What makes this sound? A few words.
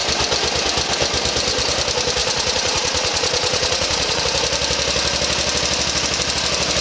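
tractor engine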